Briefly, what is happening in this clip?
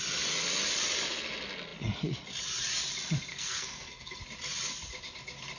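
Shell Motorsport Collection BMW M4 toy RC car driving across a tile floor.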